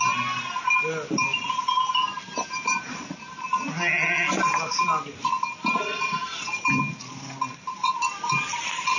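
Flock animals bleating, several separate calls one after another, with one louder, longer call about three and a half seconds in.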